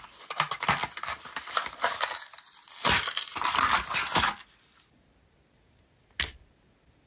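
Packaging being torn and crinkled open for about four and a half seconds, in uneven crackling bursts, followed by a single short snap near the end.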